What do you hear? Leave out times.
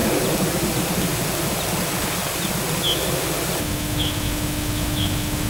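A bird chirping now and then with short, high calls, over outdoor background noise.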